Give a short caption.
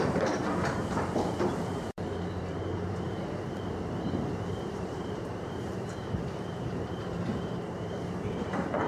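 Car ferry's engines and propellers running as it manoeuvres onto its berth, a steady low rumble with churning water.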